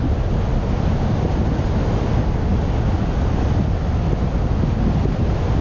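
Steady wind noise buffeting the microphone of a GoPro mounted on the roof of a moving Tesla Model X, mixed with low road and tyre rumble. There is no engine note; the car is electric.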